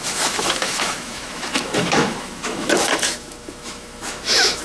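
A few scattered knocks and clicks, then a kitchen knife chopping onions on a cutting board near the end.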